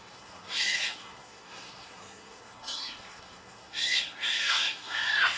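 Young green-winged macaw squawking in separate calls while its flight feathers are clipped: a short call at the start, another about half a second in, a brief one near the middle, then a run of harsher squawks over the last two seconds.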